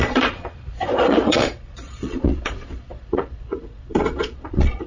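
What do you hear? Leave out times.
Power cord and plugs being handled and plugged into a desoldering station's base unit: a series of plastic clicks, knocks and rustling cable handling.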